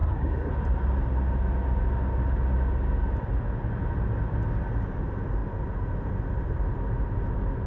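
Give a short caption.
Car driving steadily: a continuous deep rumble of engine and tyre road noise, with a faint steady whine above it.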